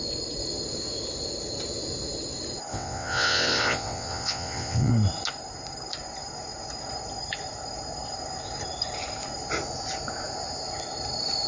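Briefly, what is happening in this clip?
Forest ambience: a steady high-pitched chorus of insects.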